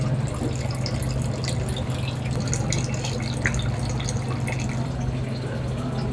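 Kitchen ambience: a steady low hum with a few faint, scattered clicks and taps.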